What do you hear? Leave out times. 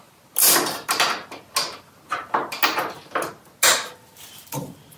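A string of irregular clanks, clicks and knocks from steel parts and hand tools being handled.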